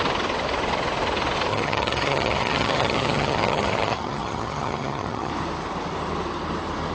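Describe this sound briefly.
CH-53E Super Stallion heavy-lift helicopter hovering with a slung cargo load: loud, steady rotor wash and turbine noise with a faint high whine.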